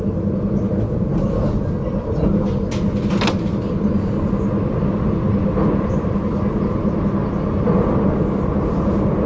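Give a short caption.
Commuter train running, heard from on board.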